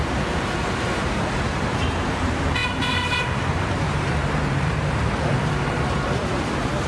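Street traffic noise with a steady low rumble of engines, and a car horn sounding once, briefly, about two and a half seconds in.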